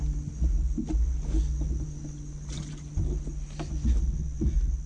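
Knocks and thumps of someone moving about on an aluminium-and-deck fishing boat, over a gusty low rumble and a steady low hum.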